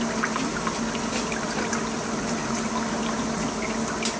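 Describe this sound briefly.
Steady trickle of running water under a low steady hum.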